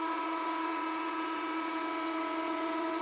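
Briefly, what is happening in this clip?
Overhead pin router running at speed with a steady high whine.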